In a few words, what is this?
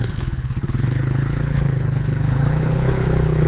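ATV engine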